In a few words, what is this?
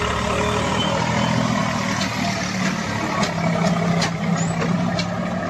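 tractor engine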